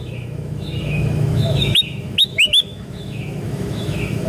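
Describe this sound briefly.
Sooty-headed bulbul (kutilang) calling.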